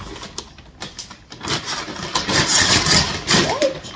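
Brown kraft-paper mailer crinkling and tearing as it is opened by hand and a cardboard box is slid out of it. The rustling is light at first and loudest in the second half.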